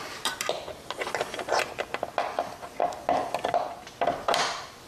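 Hands handling a cord and a plastic bottle on a metal launcher bracket: a run of irregular small clicks, taps and rustles.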